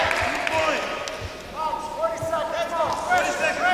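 Several people shouting over one another, as coaches and spectators call out during a grappling match, with a few dull thumps and sharp knocks, the loudest near the start.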